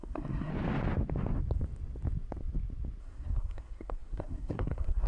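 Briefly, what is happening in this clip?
Handling noise on a handheld phone's microphone.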